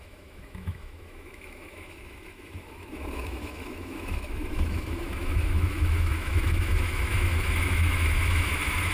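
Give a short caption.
Street luge rolling down an asphalt road: steady rumble of the wheels on the road surface mixed with wind rushing over the rider's camera microphone.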